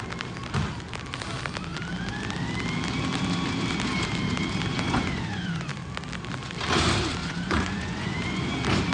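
Peterbilt 320 garbage truck's engine revving for its hydraulics, with a whine that rises, holds, falls about five and a half seconds in and rises again near the end. A short hiss about six and a half seconds in.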